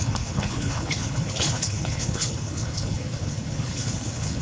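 Steady low outdoor rumble with a few short, sharp crackles, the loudest about one and a half seconds in.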